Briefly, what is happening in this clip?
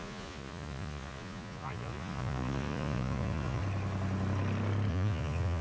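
Boat engine running steadily with a low hum, over water rushing through a sluice gate.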